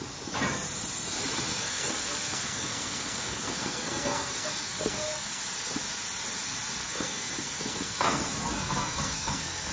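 BR Standard Class 5MT steam locomotive no. 73082 standing with steam hissing steadily, the hiss coming on suddenly about one and a half seconds in. Near the end a louder rush of steam joins it as the cylinder drain cocks blow.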